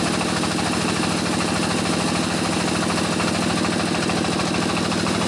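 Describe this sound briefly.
Vertical band sawmill running steadily, its drive and blade making a continuous mechanical drone as a log is fed through the blade.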